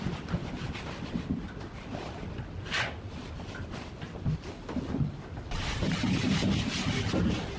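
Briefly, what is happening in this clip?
Hands rubbing and smoothing a vinyl leatherette sheet onto a wooden speaker cabinet, with scattered taps and pats of palms on the panels.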